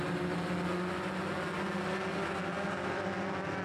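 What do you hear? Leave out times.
Several dirt-track race cars' engines running together as they lap the oval, their notes rising and falling as they pass.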